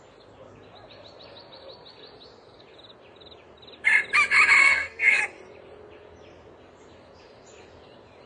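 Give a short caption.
Red junglefowl roosters crowing.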